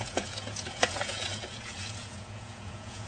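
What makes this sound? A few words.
frying food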